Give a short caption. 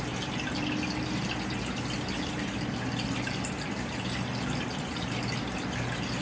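Aquarium water dripping and trickling, over a low steady hum.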